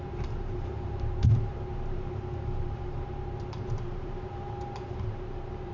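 Scattered clicks of a computer mouse and keyboard, a few at a time, with one louder thump about one and a half seconds in, over a faint steady hum.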